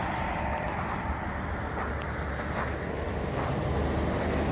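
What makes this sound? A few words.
road traffic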